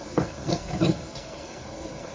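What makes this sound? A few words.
water tap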